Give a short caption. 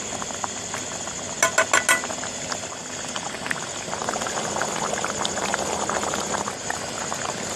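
Chicken curry bubbling in a large steel pot.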